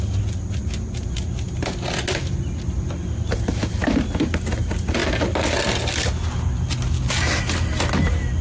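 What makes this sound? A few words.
dog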